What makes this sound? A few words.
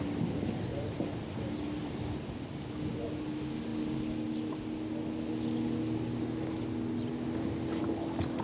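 trolling motor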